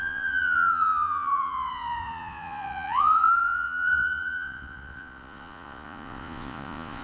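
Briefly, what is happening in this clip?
Emergency vehicle siren.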